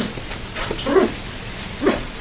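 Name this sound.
cat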